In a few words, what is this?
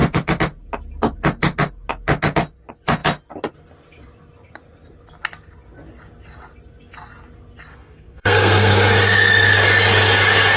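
drill press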